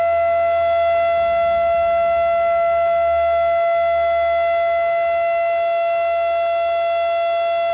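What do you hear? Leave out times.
Federal Signal STH-10 outdoor warning siren sounding the curfew alert.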